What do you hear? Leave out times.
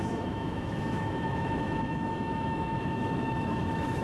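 Metro train, a first-batch Type B car, heard from inside while running and drawing into a station: a steady rumble of wheels and running gear with a constant high whine over it.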